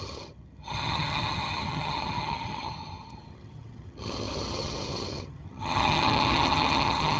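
A woman's deep, audible breathing while holding a yoga stretch: four slow breaths in and out, the longer ones lasting about two seconds, with short pauses between them.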